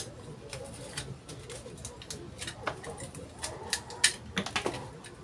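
A small hand cutting tool snipping and scraping at the dry fibrous husk of a coconut, giving irregular sharp clicks and scratches several times a second.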